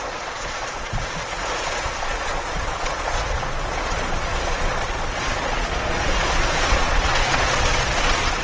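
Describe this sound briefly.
Steady hiss of rain and wind.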